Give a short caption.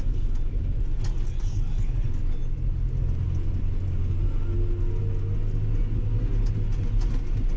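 John Deere 6125R tractor's 6.8-litre six-cylinder diesel engine running steadily: a deep drone whose pitch drifts slightly up and down. A couple of brief sharp clicks stand out over it.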